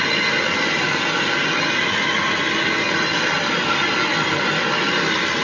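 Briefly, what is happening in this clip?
Handheld butane canister torch burning with a steady hiss as it heats the copper pipe joints at a refrigerator compressor for brazing.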